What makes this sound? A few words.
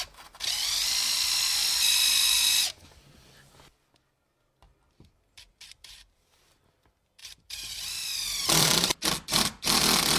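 drill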